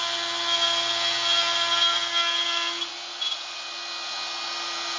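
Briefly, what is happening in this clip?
DeWalt compact router with a 1/4-inch spiral bit running at full speed, swung around a trammel pivot to cut a circular groove in a wood board.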